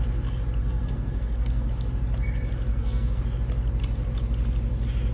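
A person chewing a piece of roasted potato, faint mouth sounds over a steady low hum.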